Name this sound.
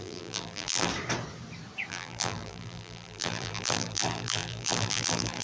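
hammer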